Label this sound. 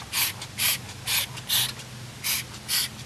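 spray bottle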